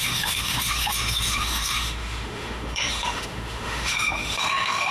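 A utensil stirring a milk mixture in a mixing vessel, clinking and scraping against its sides. The stirring comes in two spells with a quieter gap in the middle, and a single sharp clink falls about three seconds in.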